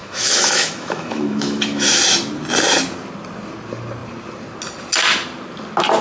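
Mouth sounds of eating and drinking: a series of short, airy slurps as noodles are drawn in and then sipped from a cup, the sharpest and loudest about five seconds in.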